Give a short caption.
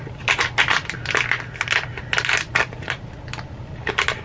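Mystery pin packaging being handled and torn open, the small black wrapper crinkling.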